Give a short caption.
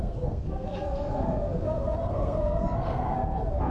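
Wind buffeting the microphone, a heavy low rumble, with a steady whine whose pitch wavers slightly running throughout.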